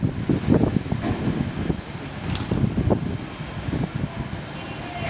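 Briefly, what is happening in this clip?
Wind buffeting the microphone over irregular knocking and rumbling from a working yard with a livestock truck.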